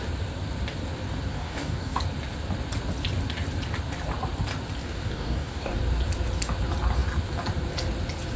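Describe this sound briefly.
Pomeranians chewing and licking grilled beef, close-miked, with scattered small clicks and smacks over a steady low rumble.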